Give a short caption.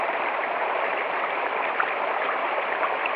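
Small rocky stream rushing and splashing over stones in a steady, even flow.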